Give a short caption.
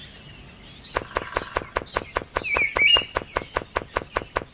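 Miniature bricks clicking into place around a plastic pond form: one click.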